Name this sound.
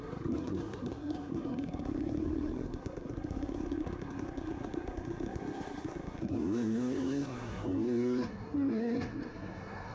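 dirt bike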